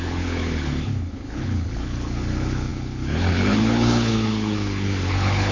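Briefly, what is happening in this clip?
Suzuki DR650's single-cylinder four-stroke engine under way on the trail, revving up and dropping back several times as the throttle is opened and closed.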